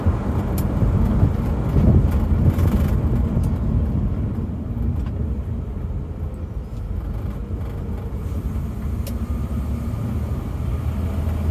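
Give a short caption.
Inside the cabin of a moving 1964 Mercedes-Benz 220 SB.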